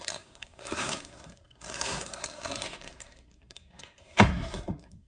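Rummaging through a handbag: rustling and crinkling of things inside it in several short bouts, with one loud thump about four seconds in.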